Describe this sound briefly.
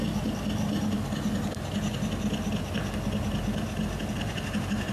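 Mother cat panting rapidly through her open mouth in an even, fast rhythm, as cats do while in labour.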